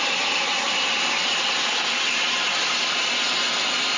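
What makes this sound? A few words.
power tool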